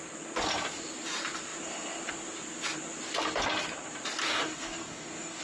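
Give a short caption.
Scattered light knocks and clicks as a plastic piece and a wooden board are handled and set in place on the table of a stopped chop saw.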